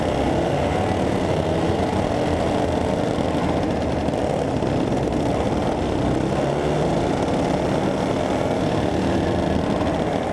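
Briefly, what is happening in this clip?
A pack of racing go-karts' engines running together on the circuit, several engines overlapping and rising and falling in pitch.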